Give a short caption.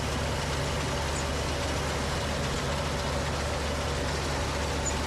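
Massey Ferguson 86 combine harvester working in the field, heard from the driver's seat: its engine and threshing machinery run steadily under load.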